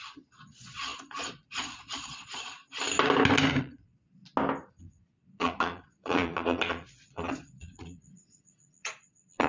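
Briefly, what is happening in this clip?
Metal parts of a meat grinder clinking and scraping as it is taken apart, with crumbly extruded mixture rustling on a ceramic plate.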